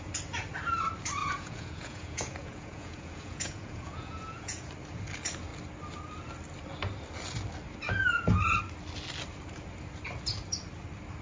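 A baby monkey making short, high squeaks now and then, with a louder run of rising-and-falling squeaks about eight seconds in, among scattered sharp clicks and taps.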